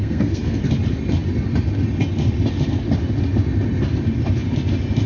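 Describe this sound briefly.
Passenger train coaches rolling past: a steady rumble of wheels on the rails with scattered clicks from the rail joints.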